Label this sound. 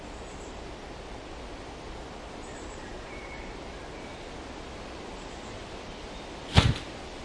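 fight impacts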